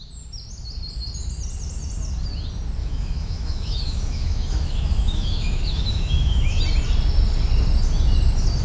Soundscapes > Nature
A recording from a recent visit to Macclesfield Forest. Morning time.
ambience, birds, field-recording, forest, nature